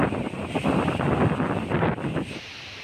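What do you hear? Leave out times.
Strong storm wind gusting through trees and buffeting the microphone.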